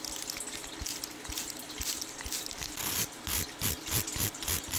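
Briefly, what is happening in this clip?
Fingers tapping and scratching on a plastic spray bottle held right at the microphone, in quick runs of close-up taps.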